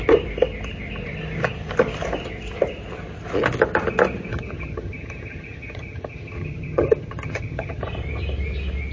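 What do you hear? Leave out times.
Scattered small clicks and taps of a screwdriver and hands working on wiring next to the car battery. Birds chirp faintly in the background.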